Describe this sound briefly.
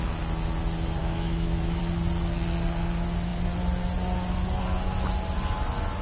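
A small engine droning.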